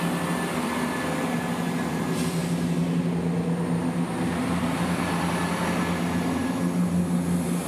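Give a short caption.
A train's diesel engine running.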